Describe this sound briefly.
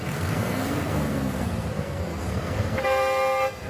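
Diesel farm tractor engines revving up and down again and again, with blaring horn blasts.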